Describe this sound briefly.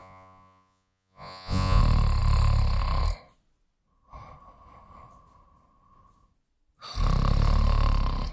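A person snoring.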